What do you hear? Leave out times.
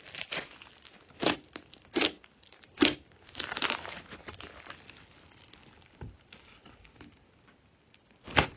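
Glossy slime studded with foam beads being squeezed and kneaded by hand, giving dense, irregular sticky crackles and pops, with two short pauses.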